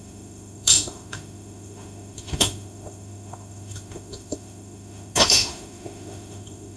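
Eating and handling durian: three sharp smacks and clicks stand out, about a half, two and five seconds in, the last the loudest. Softer ticks come between them, over a faint steady hum.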